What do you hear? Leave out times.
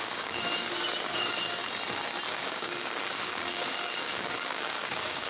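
Steady rain falling on wet pavement and umbrellas, an even hiss.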